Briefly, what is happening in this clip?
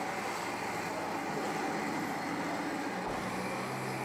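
1:16 scale radio-controlled tank models, a T-34/85 among them, driving over sand: a steady, engine-like running noise from the models.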